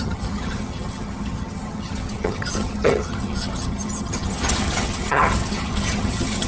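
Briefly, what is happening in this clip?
Objects knocking and clattering as gift boxes and things on a laden table are handled and set down: three sharp knocks.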